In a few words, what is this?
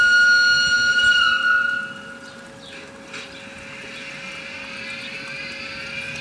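model locomotive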